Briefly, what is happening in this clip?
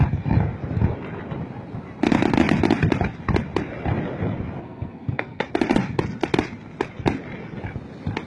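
Fireworks display going off: volleys of sharp bangs and crackles.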